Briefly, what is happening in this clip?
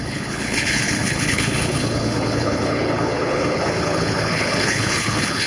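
SNCF X 2200-series diesel railcar sounding its two-tone horn for departure.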